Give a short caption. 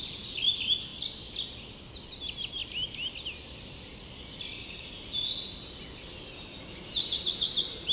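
Many short, high chirps and calls of forest birds, one after another.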